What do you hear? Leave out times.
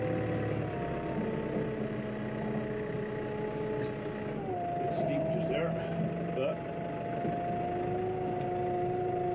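Tractor engine running steadily, heard from inside the cab while pulling a lawn roller.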